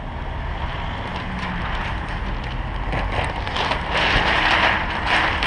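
Plastic window tint film and its clear liner rustling and crackling as they are handled, louder and denser from about three and a half seconds in, over a low steady rumble.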